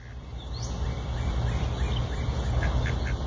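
Mallard ducks quacking faintly over a steady low rumble of background noise, ending in a quick series of about five short quacks.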